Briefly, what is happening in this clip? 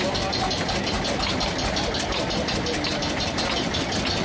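Lister single-cylinder diesel generator set running just after a cold start, with a steady, rapid beat.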